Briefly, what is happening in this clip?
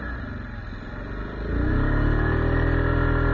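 ATV engine running under throttle through snow.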